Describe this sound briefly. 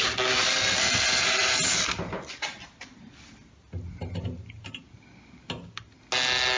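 Cordless drill boring into a steel tube frame with a twist bit.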